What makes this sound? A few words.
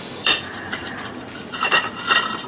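chopsticks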